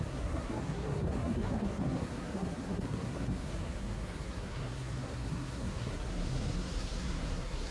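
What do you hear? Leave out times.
Steady rain with low rumbles of thunder.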